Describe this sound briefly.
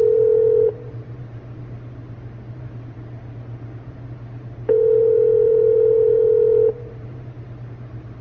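Telephone ringback tone (outgoing call ringing on the line).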